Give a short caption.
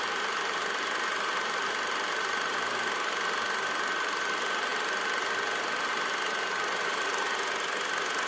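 Steady background noise of an old silent-film transfer: an even hiss with a constant thin high whine, unchanging throughout, with no other sound.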